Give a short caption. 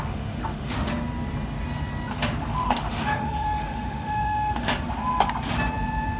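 Photo printer inside a photo vending machine printing a photo: motor whines at several steady pitches that start, stop and step between tones, with frequent clicks, over a steady low hum.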